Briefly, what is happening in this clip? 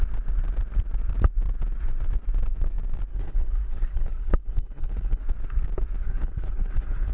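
Mountain bike descending a loose gravel trail, heard through a helmet-mounted GoPro's microphone: heavy wind buffeting on the mic, with frequent sharp clicks and rattles as the bike jolts over the stones.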